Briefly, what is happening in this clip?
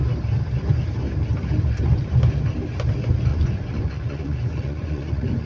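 Engine running steadily with road noise, heard from a moving vehicle driving a winding mountain road behind a truck.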